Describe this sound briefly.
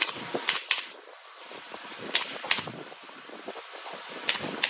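Pneumatic nail gun firing nails into pine framing: about twenty sharp shots, some in quick pairs, spread irregularly.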